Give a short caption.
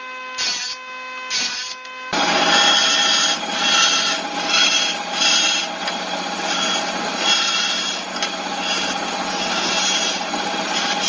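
Woodworking machines cutting wood.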